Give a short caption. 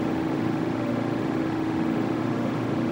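Steady mechanical hum of fans and air handling with a low droning tone, around a semiconductor metrology tool running its stage calibration routine.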